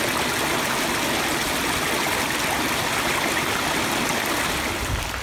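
Small woodland stream running over a little rocky drop: a steady, even babble of water.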